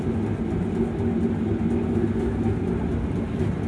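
Steady low mechanical hum and rumble with several held low tones, unchanging throughout.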